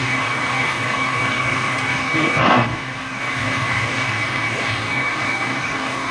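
Brother TC-324N CNC drilling and tapping center running a machining program: a steady hum with a high whine. A brief louder whoosh comes about two and a half seconds in.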